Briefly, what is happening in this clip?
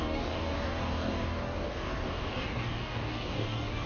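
Yamaha Tracer 7's 689 cc parallel-twin engine through a GPR exhaust, running under way, its revs rising and falling gently.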